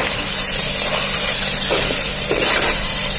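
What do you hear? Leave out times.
Raw prawns sizzling in hot oil and onion-masala in a clay pot while they are stirred in with a perforated metal ladle.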